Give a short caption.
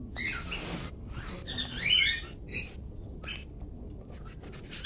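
Pet lovebirds and a cockatiel calling.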